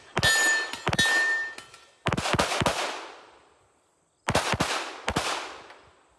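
About eight 9mm pistol shots from an Alien Retro open-class competition pistol, fired in quick groups of two and three with short pauses between groups, each echoing. A brief metallic ringing follows the first couple of shots.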